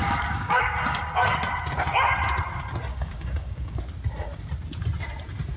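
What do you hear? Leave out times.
A dog barking in four bouts of quick, repeated barks over a steady low rumble.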